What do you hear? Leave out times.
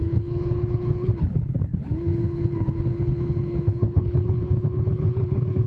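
Onboard sound of a UL-1 RC hydroplane running flat out on open water: the electric motor's steady whine over hull and water noise.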